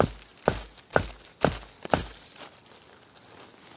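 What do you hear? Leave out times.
Wood being chopped by hand.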